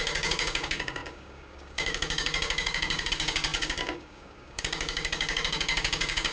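Turning tool cutting the bark-edged rim of a spinning stacked basswood blank on a wood lathe: a rapid, even chatter of an interrupted cut, in three passes with short pauses between them, the lathe humming steadily underneath.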